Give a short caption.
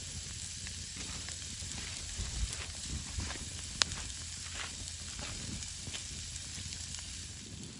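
Bacon-wrapped sausages sizzling in their own grease on a steel grill grate over a campfire, with the fire crackling in scattered sharp pops.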